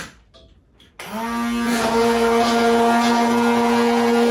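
Immersion blender switched on about a second in, its motor spinning up and then running at a steady pitch while it blends defatted pot-roast juices into a sauce. A few faint knocks come before it starts.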